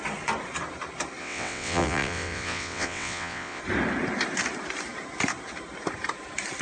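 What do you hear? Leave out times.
Irregular knocks and clicks over a steady machine-shop background hum.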